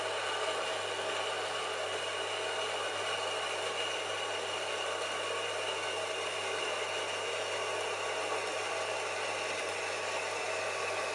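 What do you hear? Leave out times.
Horizontal metal-cutting bandsaw running steadily, its blade cutting through a small steel flat bar at a 45-degree angle, with a low motor hum underneath.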